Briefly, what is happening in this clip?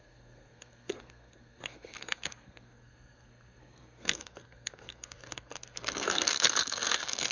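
Crinkling and rustling handling noise: scattered soft crackles.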